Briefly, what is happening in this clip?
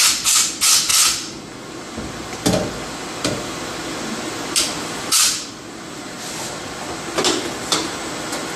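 Compressed-air blow gun fired in short blasts to clear chips off the mill's vise and table.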